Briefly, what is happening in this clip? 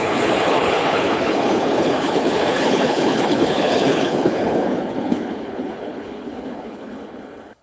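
A ZSSK 'Laminátka' electric locomotive hauling green passenger coaches passes close by.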